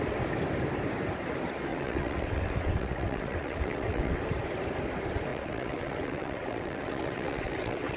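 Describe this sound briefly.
Shallow sea water washing and trickling over flat rocks and sand at the water's edge: a steady, even rush of moving water with small splashes.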